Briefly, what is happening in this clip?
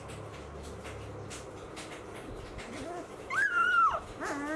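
Labrador puppy whimpering.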